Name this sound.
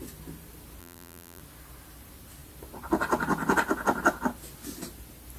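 scratch-off ticket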